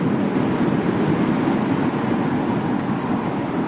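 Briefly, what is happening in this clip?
Ambient, noise-like soundscape accompanying a contemporary dance, a steady rushing wash with faint held tones.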